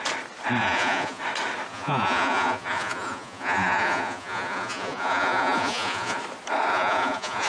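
A person breathing hard while climbing on foot: deep, loud breaths about every second and a half, several starting with a low, falling groan.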